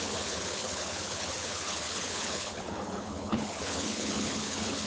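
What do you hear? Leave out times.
Carpet-cleaning extraction wand spraying and sucking water through the carpet pile, with a steady hiss of spray and suction over a low hum.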